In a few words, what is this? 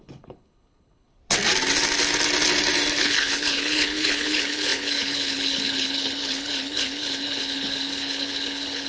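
coffee grinder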